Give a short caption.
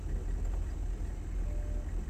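Vehicle engine running loud and low, heard from inside the cab.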